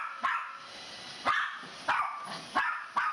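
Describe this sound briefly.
Miniature pinscher barking at a robot vacuum in repeated bursts of sharp barks, with lower, drawn-out growling between the bursts.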